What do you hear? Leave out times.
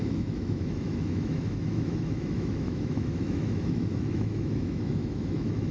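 Steady cabin noise inside a Boeing 737 airliner on approach: a constant rush of engine and airflow noise, heaviest in the low range, with a faint steady high tone above it.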